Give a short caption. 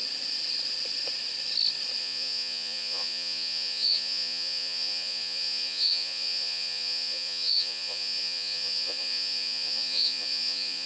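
Steady high trilling of night insects.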